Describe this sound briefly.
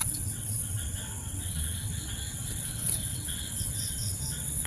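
Night insects, crickets among them, chirping in steady repeated pulses over a constant high-pitched drone.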